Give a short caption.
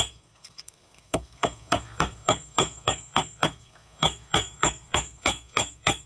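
Hammer striking copper wire on a round steel block.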